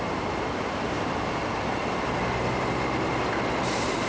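Steady low rumble of idling tour coaches' diesel engines with traffic noise; a steady high hiss joins near the end.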